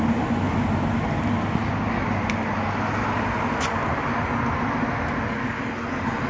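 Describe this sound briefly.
Steady road traffic noise, with the low, even hum of motor vehicle engines and a couple of faint ticks.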